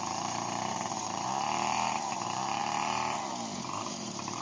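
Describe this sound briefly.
Two-stroke chainsaw running, its engine speed rising and falling over and over.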